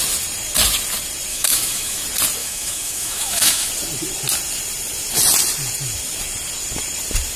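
Footsteps pushing through leafy undergrowth at night, a sharp rustling stroke about every second as stems and leaves brush past. The steps fade out about five and a half seconds in.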